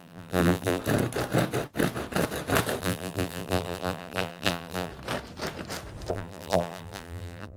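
Serrated bread knife sawing through a freshly baked crusty loaf, the crust crackling and rasping with each stroke. It starts about half a second in, in quick irregular strokes.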